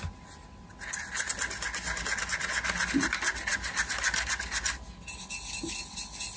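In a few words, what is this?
paintbrush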